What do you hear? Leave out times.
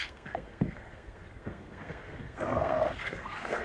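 Sea water slapping against the hull of a small aluminium boat in a light chop.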